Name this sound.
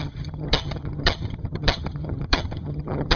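pistol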